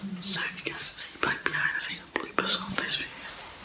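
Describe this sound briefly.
A boy whispering close to the microphone almost without pause, with only a few brief voiced sounds.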